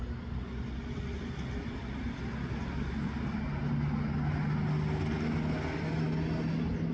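A motor vehicle passing by: engine hum and road noise grow louder to a peak a little past the middle, then fade away.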